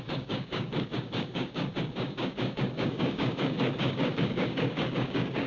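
Norfolk & Western J-class 4-8-4 steam locomotive running at speed toward and past the listener: a steady, rapid beat of about five exhaust and running-gear strokes a second over a hiss of steam, growing a little louder as it nears.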